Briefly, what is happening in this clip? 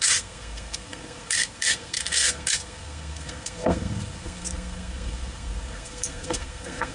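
Hand-work noises of small tools and parts.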